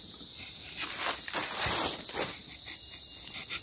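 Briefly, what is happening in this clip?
Rubber-tapping knife scraping thin strips of bark along the tapping cut of a rubber tree, heard as a scatter of short scratches and clicks.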